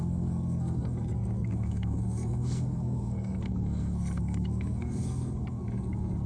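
Car engine running at low, steady revs, heard from inside the cabin as the car creeps through floodwater covering the road.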